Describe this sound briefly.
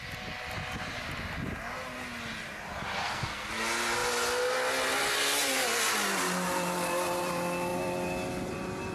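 Autobianchi A112 Abarth's four-cylinder engine racing uphill, revs climbing and dropping again and again through the gear changes.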